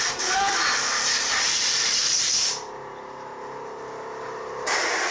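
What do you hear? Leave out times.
Motorcycle engine running steadily at high revs.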